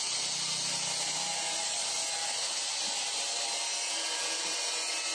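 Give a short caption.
Steady, loud hiss of metalworking in the shop.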